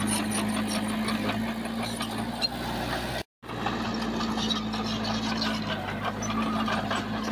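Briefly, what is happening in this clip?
Diesel engine of heavy earthmoving machinery running steadily under work.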